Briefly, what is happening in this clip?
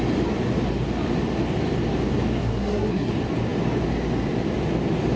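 Inside a Stockholm Metro C14 subway car: the train running on the rails, an even, steady rumble of wheel and track noise with a faint steady whine above it.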